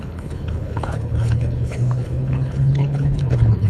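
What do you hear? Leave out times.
Siberian husky chewing and crunching whole raw anchovies, a long run of quick wet bites and crunches, over a low steady hum.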